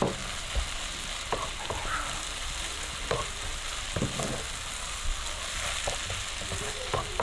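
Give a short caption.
Sliced onions frying in hot oil in a pan with mustard seeds and curry leaves, sizzling steadily, while a spatula stirs and scrapes through them in short strokes. The onions are at the sautéing stage, wilting and starting to change colour.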